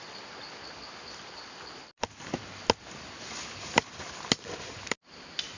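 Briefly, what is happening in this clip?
Forest ambience: a steady hiss with a high insect-like buzz over it, broken off by abrupt cuts.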